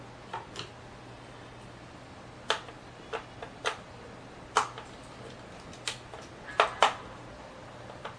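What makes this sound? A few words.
remote control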